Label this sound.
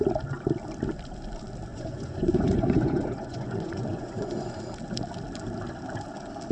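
scuba bubbles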